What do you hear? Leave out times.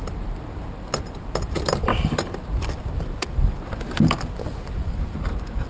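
Fishing gear being handled and untangled in a kayak: scattered clicks, rattles and knocks.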